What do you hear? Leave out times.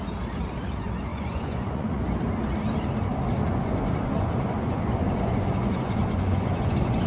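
Axial SCX24 micro RC crawler's small electric motor and gears whining as it crawls over rocks, rising and falling with the throttle.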